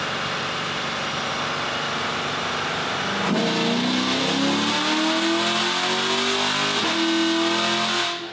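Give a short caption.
2018 Camaro SS's 6.2-litre LT1 V8, with long-tube headers, X-pipe and stock NPP exhaust on E85, running on a chassis dyno: a steady drone at part throttle for most of the time, with a faint whine climbing slowly.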